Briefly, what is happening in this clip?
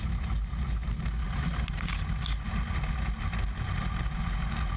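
Piper PA-15 Vagabond's small four-cylinder air-cooled engine and propeller running steadily at low power, heard from inside the cockpit.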